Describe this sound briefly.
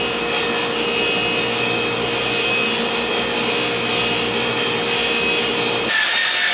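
Table saw ripping walnut.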